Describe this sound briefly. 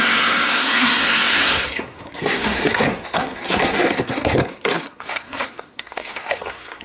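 Cardboard packaging being handled.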